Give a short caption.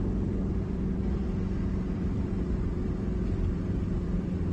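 A car driving along the road, heard from inside the cabin: a steady low rumble of tyres and engine with a constant hum.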